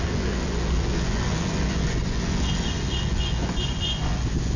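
Wet city street ambience: a motor vehicle engine running close by over a steady hiss. In the middle comes a quick run of short high-pitched pips.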